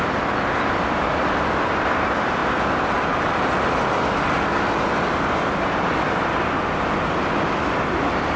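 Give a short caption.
Steady road-traffic and city noise, an even rushing hum that neither swells nor fades.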